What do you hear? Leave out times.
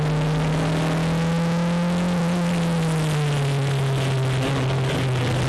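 Single-seater race car engine recorded on board at speed, very loud.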